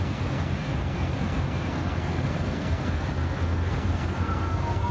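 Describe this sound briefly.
Liebherr 984 mining excavator's diesel engine running steadily under load as the machine digs and swings a bucket of earth, a deep even drone with a constant rush of mechanical noise over it.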